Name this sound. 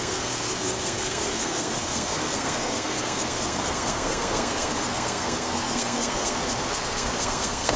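insects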